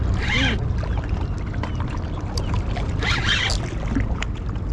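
Steady wind rumble and water lapping at the shore while a spinning reel is cranked to bring in a hooked fish. A few faint ticks and a brief faint voice are heard.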